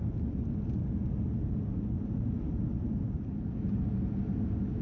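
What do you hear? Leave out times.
Steady, loud drone of a Boeing 787-9 heard from inside the economy cabin during the climb: engine and airflow noise.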